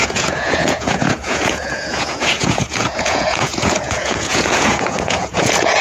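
Close-up handling of a pencil case: irregular rustling and small clicks as an item is pushed into one of its pockets, a tight fit that doesn't go in.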